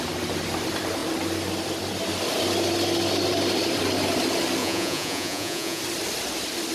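A machine running steadily with a hum and whir, swelling louder with a rising hiss about two and a half seconds in, then easing off.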